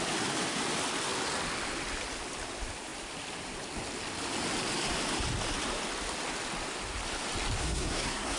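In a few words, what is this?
sea waves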